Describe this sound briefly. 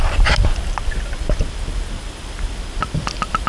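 Underwater sound.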